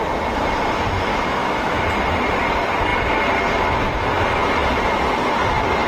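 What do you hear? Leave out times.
Airbus A320 jet engines at takeoff thrust, a steady loud rush as the airliner rolls down the runway and lifts off.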